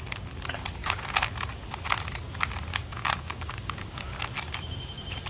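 A 3x3 Rubik's Cube being turned by hand through an algorithm: a run of faint, irregular plastic clicks, several a second, as the layers are twisted in quick succession.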